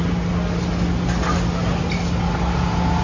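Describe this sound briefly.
Food-stall kitchen ambience: a steady low hum over a constant rush of background noise, with faint voices now and then.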